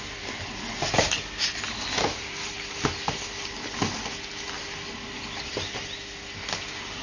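Five-week-old Staffordshire bull terrier puppies playing on bedsheets: faint rustling and scrabbling of paws on the cloth, with scattered soft knocks and clicks.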